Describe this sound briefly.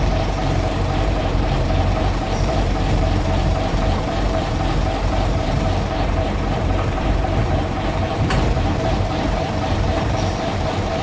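Guy Arab LUF bus's underfloor diesel engine running steadily at low revs, heard from inside the cab while the bus is slowly manoeuvred.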